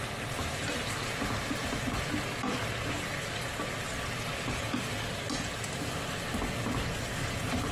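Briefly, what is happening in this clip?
Thin-sliced pork and red bell pepper sizzling in a frying pan while being stirred and scraped with a wooden spatula, with small taps of the utensil against the pan.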